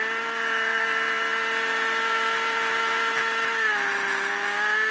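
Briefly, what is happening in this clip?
Multiplex EasyStar RC plane's electric motor and pusher propeller whining steadily, heard from a camera mounted on the plane, with rushing air.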